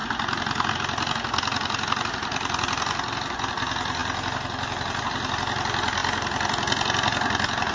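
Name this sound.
tractor engine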